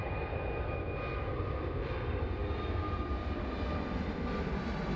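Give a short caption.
Emirates Airbus A380's four jet engines climbing out after takeoff and passing overhead.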